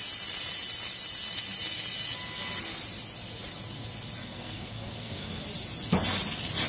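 2 kW fiber laser cutting machine cutting sheet metal: a steady high hiss from the cutting head. The hiss drops away about two seconds in and comes back about six seconds in.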